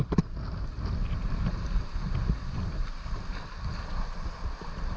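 Seawater sloshing and lapping around a camera held at the surface, with a low rumble of wind on the microphone. A few brief splashes or knocks come in the first half second.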